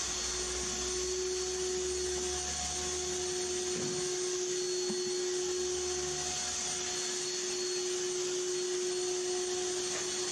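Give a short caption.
Water spraying from a hose onto the coil fins of an air-conditioner outdoor unit, a rushing, splashing noise.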